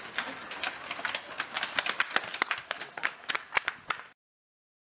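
Quick footsteps of a person running on concrete, about five or six steps a second, getting louder as they come closer, then the sound cuts off suddenly.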